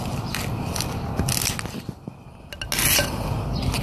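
Scissors snipping pups off an echeveria clump. There are a few sharp snips, the loudest about one and a half seconds in, then a short scraping rustle of blades and leaves about three seconds in.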